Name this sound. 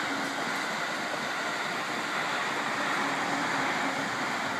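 train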